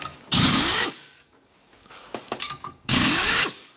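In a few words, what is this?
power tool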